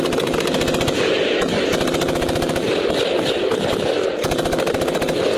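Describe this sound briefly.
Bipod-mounted belt-fed machine gun firing long, continuous bursts of rapid automatic fire.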